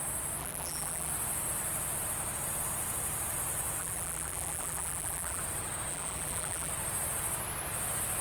Soundscapes > Nature
Amb Afternoon
Recorded in a small village in the mountains with a Zoom H6n
birds, nature